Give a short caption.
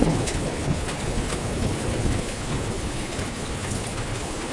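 Steady rain falling, with two rolls of thunder.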